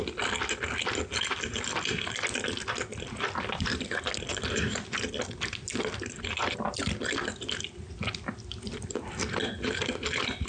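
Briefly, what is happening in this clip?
Close-miked chewing of sushi, starting with a piece of tuna nigiri: many small irregular mouth clicks and smacks, with a few brief pauses.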